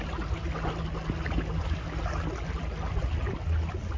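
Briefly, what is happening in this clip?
Sea water rushing and splashing against an inflatable kayak as it moves along.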